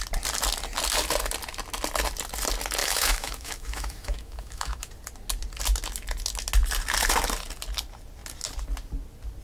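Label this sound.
foil wrapper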